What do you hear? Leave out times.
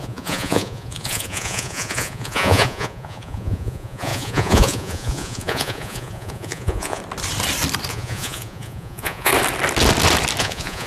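Unboxing handling noise: a cardboard box and its packaging inserts being pulled open and a plastic-wrapped projector lifted out.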